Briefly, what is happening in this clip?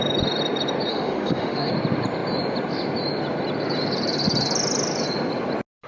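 Steady rushing outdoor background noise.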